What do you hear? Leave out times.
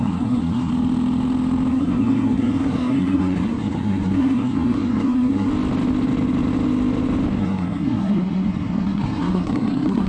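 Briggs & Stratton LO206 single-cylinder four-stroke kart engine running hard at racing revs, heard from on board the kart.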